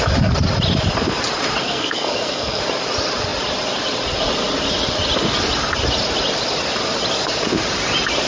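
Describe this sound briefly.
Asian elephant feeding in a bamboo thicket: scattered snaps and rustling of bamboo stems and leaves.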